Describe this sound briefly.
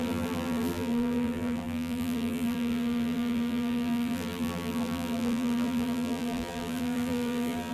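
Ego cordless electric push mower running with a steady, even hum while cutting grass.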